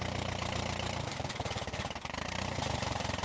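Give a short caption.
Case farm tractor engine running at idle just after starting.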